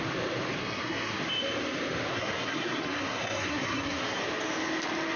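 A steady mechanical hum with a low drone running under it, and a few light clicks in the second half.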